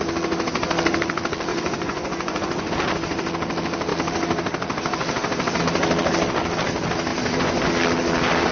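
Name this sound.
helicopter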